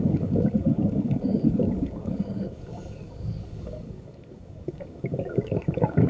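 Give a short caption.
Scuba diver breathing through a regulator underwater.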